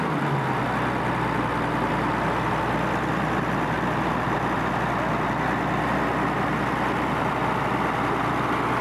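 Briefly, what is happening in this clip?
Fendt 626 Turbomatik LSA tractor's turbocharged engine running at idle.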